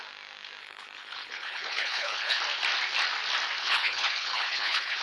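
Audience applauding, the clapping building up about a second in and going on loudly.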